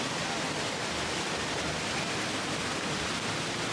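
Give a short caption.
Steady, even rush of water from a waterfall and river, with no breaks.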